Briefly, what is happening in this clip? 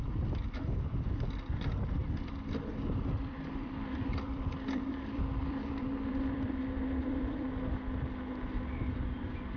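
Electric mountain bike being ridden, its rear freehub buzzing as the wheel turns, with a steady hum that comes and goes. Under it are tyre rumble, wind on the microphone and scattered knocks from the trail.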